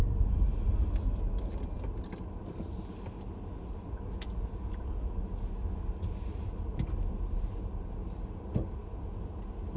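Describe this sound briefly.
Car engine and road rumble heard from inside the cabin while driving.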